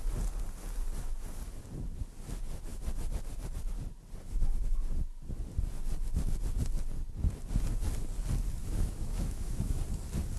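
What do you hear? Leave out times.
Fingertips rubbing, scratching and kneading a furry microphone windscreen right on the mic: a dense, low, rumbling rustle that runs on with a couple of brief dips.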